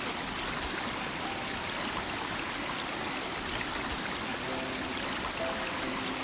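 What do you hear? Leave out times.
Rocky stream rushing over and between boulders in small rapids: a steady, even rush of water.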